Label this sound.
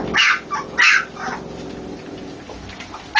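puppies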